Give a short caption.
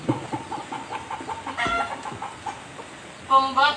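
Animal calls.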